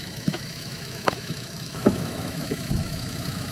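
An Opel van's engine idling, heard from inside the cab, with a few light clicks spread through it.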